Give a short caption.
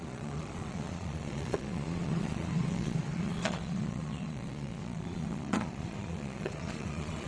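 Steady low rumble of road traffic, with about eight short, sharp knocks spread unevenly through it.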